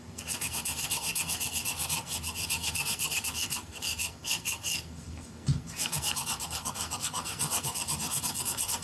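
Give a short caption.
Coloured pencil scratching on paper in quick, even back-and-forth shading strokes, in several runs with short pauses between them.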